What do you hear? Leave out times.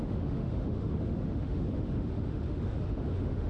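Steady road and wind noise from a car driving in the rain, an even rumbling hiss with no distinct events.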